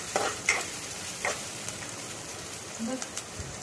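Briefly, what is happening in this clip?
Chopped onions sizzling in hot oil in a non-stick kadai, being fried until golden, with a metal ladle scraping and clacking against the pan as they are stirred.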